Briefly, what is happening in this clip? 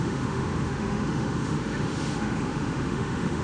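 Steady, even rushing noise of room ventilation running.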